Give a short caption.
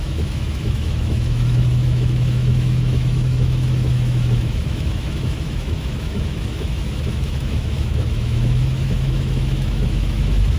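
A car driving on a wet road, heard from inside the cabin: a steady low rumble of engine and tyres with a hiss from the wet pavement. A low engine drone swells in and out several times.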